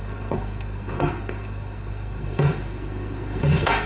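A scratch awl scribing around a coin on a leather wallet blank to mark a rounded corner: a few short scratches and taps, the loudest about two and a half seconds in and near the end, over a steady low hum.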